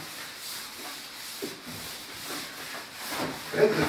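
Blackboard being wiped by hand with an eraser: a series of irregular rubbing strokes across the board's surface.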